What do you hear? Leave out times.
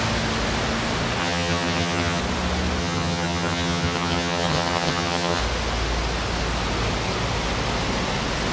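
Steady rush of wind and road noise on a bicycle-mounted camera's microphone while riding.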